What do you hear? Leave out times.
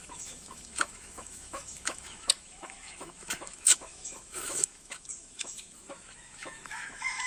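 Chickens clucking.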